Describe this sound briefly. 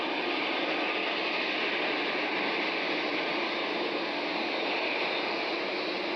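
A KLM Boeing 787-10's GEnx-1B turbofans running at low thrust as the airliner taxis and turns onto the runway.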